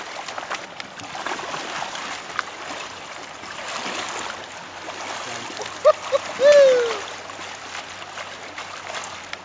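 Rushing stream water with a hooked trout splashing at the surface as it is played and then netted in the shallows. About six seconds in there is a short, high call-like sound, two quick notes and then a longer one falling in pitch.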